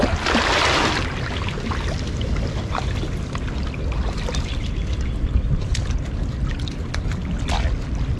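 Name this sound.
fish splash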